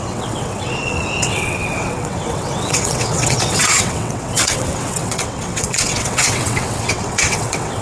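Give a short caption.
Footsteps and handling noise from someone walking on concrete with a handheld camera: irregular sharp clicks and scuffs over quiet outdoor air.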